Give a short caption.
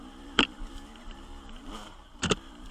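Off-road motorcycle engine running at shifting revs on a rough woodland trail, with many sharp knocks as branches and the stony ground strike the bike and camera.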